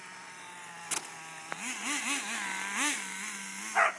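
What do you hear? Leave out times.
Nitro RC car's small glow-fuel two-stroke engine (HPI RS4 3 Evo, stock T-15) revving up and down as the car makes passes, its pitch rising and falling again and again.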